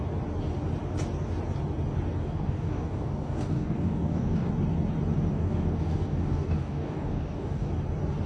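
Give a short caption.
A steady low rumble that does not change, with a few faint clicks.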